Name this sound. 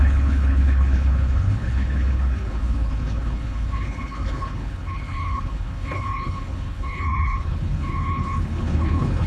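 backup alarm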